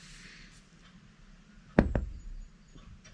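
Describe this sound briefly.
Hammer blows on a hammer-type lug crimper, crimping a lug onto a heavy battery cable.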